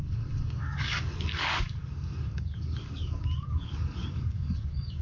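Two short rustling swishes as the netting of a fish trap is folded and handled, then a run of short high bird chirps over a steady low hum.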